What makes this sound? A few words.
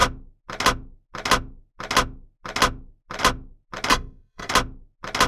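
ticking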